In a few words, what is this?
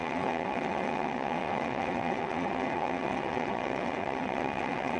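milling machine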